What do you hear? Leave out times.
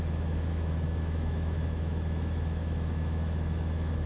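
Single-engine light aircraft's engine and propeller droning steadily in cruise flight, a loud, even low hum heard from inside the cockpit.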